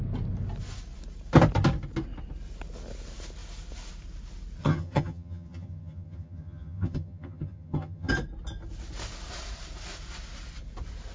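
Knocks and thumps of someone climbing into a semi-truck cab and setting down bags and gear, the loudest knock about one and a half seconds in, with further knocks and rustling later, over a low steady hum.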